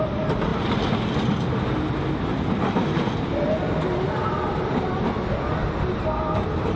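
Vintage W-class tram rolling past on its tracks: a steady rumble of steel wheels on the rails, with street traffic around it.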